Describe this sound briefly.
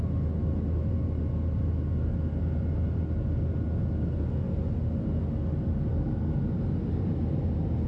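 Steady in-flight cabin noise of a Boeing 737-800: a low, even roar of its CFM56-7B engines and the air rushing past the fuselage.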